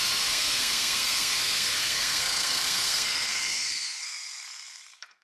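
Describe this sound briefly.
Impact wrench running on a 15/16 in nut on an ATV's rear swing arm bolt, spinning it loose.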